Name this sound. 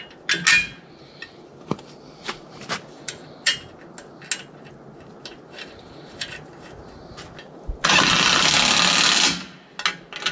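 power tool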